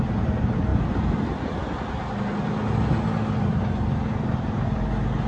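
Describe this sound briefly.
Semi-truck's diesel engine running steadily, heard from inside the cab as the truck moves: an even low hum with no revving.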